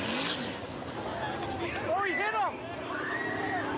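Winged sprint cars' V8 engines running together on a dirt oval, recorded from the grandstand, with spectators' voices and calls over them about halfway through and near the end.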